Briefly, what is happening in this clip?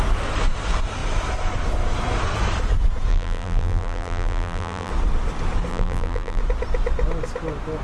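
City street traffic: cars and a double-decker bus passing on a wet road.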